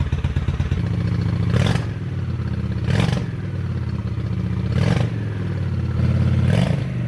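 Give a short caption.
Honda Shadow Spirit 750's V-twin engine running on freshly rebuilt carburetors, idling with an even beat.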